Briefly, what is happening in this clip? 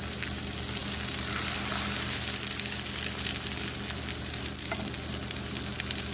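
Eggplant omelettes (tortang talong) frying in hot oil in a nonstick pan: a steady sizzle with frequent small crackles and pops of spitting oil.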